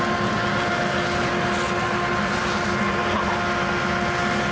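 A steady mechanical drone: a constant, unchanging hum over a loud hiss.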